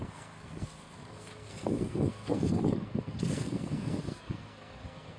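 Aerosol can of foaming coil cleaner spraying onto an air-conditioner condenser coil, hissing in spurts, loudest about halfway through. Uneven low rumbling bursts run through the middle, louder than the spray.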